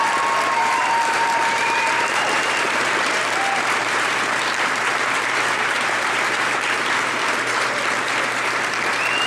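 Large audience applauding steadily, with a few cheering voices at the start; the applause slowly eases toward the end.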